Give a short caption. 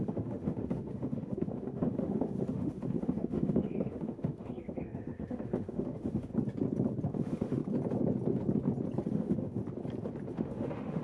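Many horses' hooves clip-clopping on the ground as a group of riders moves about.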